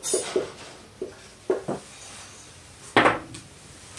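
Marker pen writing on a whiteboard: a run of short, squeaky strokes in the first two seconds, then one louder stroke about three seconds in.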